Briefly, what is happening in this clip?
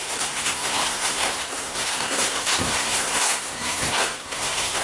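Long latex modelling balloons squeaking and rubbing against each other as four balloon stems are braided together by hand: a dense, uneven run of short squeaks and rubs.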